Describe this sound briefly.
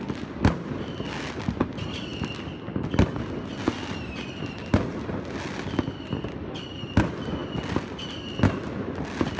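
Fireworks and firecrackers going off all across a city at once: a constant din of distant bangs and crackling.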